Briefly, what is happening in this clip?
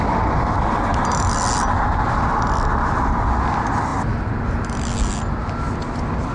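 Road traffic passing on the bridge, the tyre noise of cars swelling and fading.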